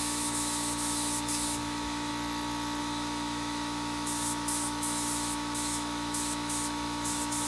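Air-powered gravity-feed spray gun spraying primer in on-off bursts of hiss as the trigger is pulled: one pass of about a second and a half near the start, then a run of short bursts from about four and a half seconds in, over a steady hum.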